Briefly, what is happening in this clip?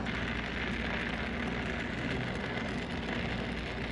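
Brazing torch burning steadily while copper refrigerant tubing is brazed onto a compressor.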